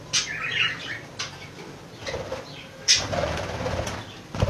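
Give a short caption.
A flock of budgerigars chirping and chattering, with wingbeats as birds flutter and fly between perches.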